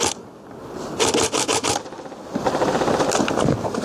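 Custom M4 airsoft electric gun (AEG) firing on full auto: a rapid burst that stops just after the start, then another short burst of about seven shots about a second in. After a short lull come rustling and a couple of single clicks.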